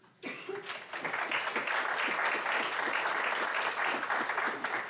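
An audience applauding. The clapping starts about half a second in, builds over the next second, and keeps up until it dies away at the very end.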